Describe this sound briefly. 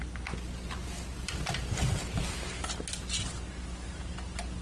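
Plastic LEGO pieces of a brick-built Jedi Interceptor model clicking and rattling lightly as a hand turns it. There are a few scattered sharp clicks.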